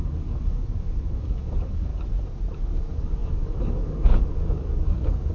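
Low, steady road and engine rumble inside a moving car's cabin, with small knocks and a louder thump about four seconds in and another near the end.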